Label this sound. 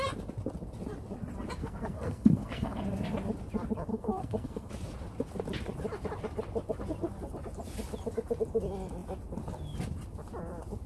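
chicken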